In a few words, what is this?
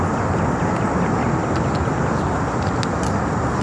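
ambient noise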